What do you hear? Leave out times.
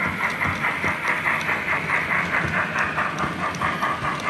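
Steam exhaust chuffs from an ESU Loksound V4 sound decoder in a Bachmann OO gauge GWR 45xx Prairie tank locomotive model, beating in a quick, even rhythm as the model runs along the track.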